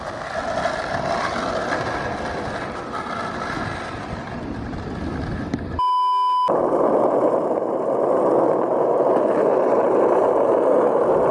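Skateboard wheels rolling on asphalt. About five and a half seconds in, the rolling gives way to a short, steady test-tone beep with the colour-bar glitch, then comes back as a louder rolling rumble over pavement.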